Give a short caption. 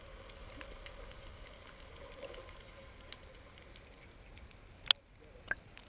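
Underwater sound heard through a GoPro's waterproof housing while snorkelling: a muffled wash of water with scattered sharp knocks and clicks.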